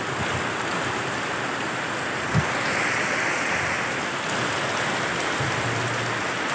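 Heavy rain pouring down steadily, a dense even hiss. One short thump about two seconds in.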